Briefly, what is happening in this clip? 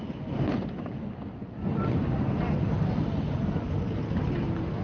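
Fireworks bursting.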